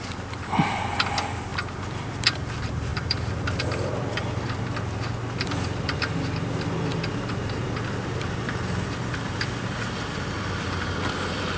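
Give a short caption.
3/8-inch ratchet with a 15 mm socket clicking in short runs of ticks as a pulley bolt on the engine's belt drive is backed out, over a low steady hum.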